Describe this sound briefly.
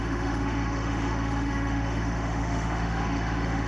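LS MT125 sub-compact tractor's diesel engine running at a steady pitch as the tractor drives over snow, slowly growing louder as it approaches.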